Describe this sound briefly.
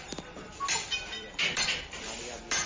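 Steel tool clanking against a truck differential's crown-and-pinion housing as a mechanic works a bar on it.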